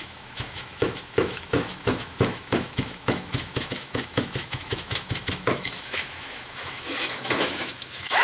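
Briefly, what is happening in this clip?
Soft dabbing taps and paper rustles.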